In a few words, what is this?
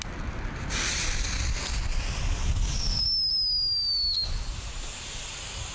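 firework cake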